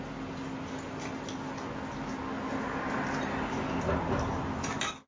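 Light metallic clicks and scraping from a T-handle hex key turning 4 mm countersunk screws into a small sensor bracket, over a steady low hum. The sound cuts off abruptly just before the end.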